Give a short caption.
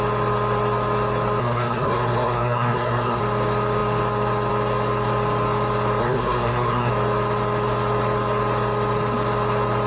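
Steady electrical hum: several constant tones over a light hiss, unchanging throughout.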